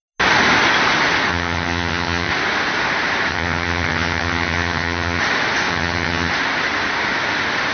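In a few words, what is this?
wind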